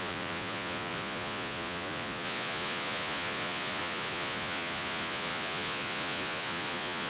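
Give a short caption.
Waterfall, a steady rush of falling water.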